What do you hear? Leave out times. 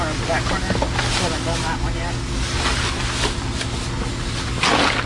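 Plastic trash bags rustling and crinkling as they are handled and shifted among cardboard boxes in a dumpster, with a few sharper knocks and thumps.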